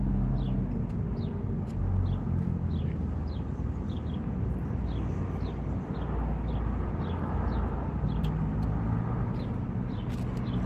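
Outdoor traffic ambience: a steady low rumble of road vehicles, with a bird repeating a short, falling chirp about twice a second.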